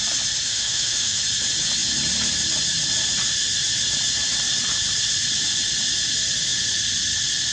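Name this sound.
insects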